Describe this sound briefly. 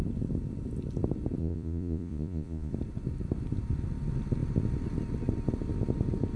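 Steady low rumble with scattered crackle, from the Falcon 9 first stage's Merlin engines burning late in the ascent.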